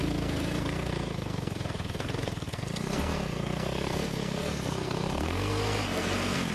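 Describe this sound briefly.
2017 Honda Grom's single-cylinder 125 cc engine, breathing through an Arrow X-Kone exhaust, being ridden off-road: revs climb and drop back again and again.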